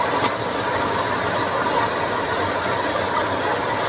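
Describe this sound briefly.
Pounded chili, garlic and shallot paste with dried anchovies sizzling steadily in a wok as it is fried until cooked and stirred with a wooden spatula.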